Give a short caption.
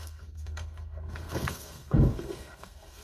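Handling noises from unpacking a heavy heat press.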